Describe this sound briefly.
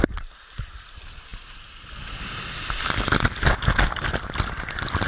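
Water slide ride heard from a body-held GoPro: water rushing and splashing over the camera as the rider slides down.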